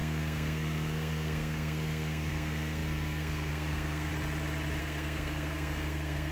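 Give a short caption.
Nissan 350Z's VQ35DE V6 engine running at one steady speed, with no revving, while it warms up to open the thermostat during bleeding of air from the cooling system.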